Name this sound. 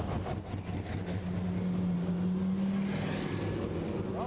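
race car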